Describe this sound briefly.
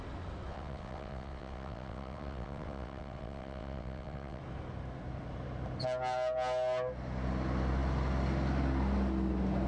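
Scania truck engine running as it rolls slowly toward the camera in traffic.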